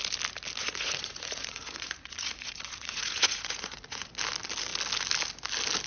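Thin clear plastic packaging crinkling as a sleeve of paintbrushes is pulled open and handled by hand: a continuous rustle full of small crackles, with a couple of brief pauses.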